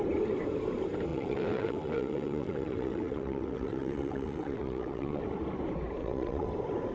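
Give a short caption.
Swimming-pool water heard underwater: a steady, muffled rumbling wash, with a few brief clicks as the water is stirred.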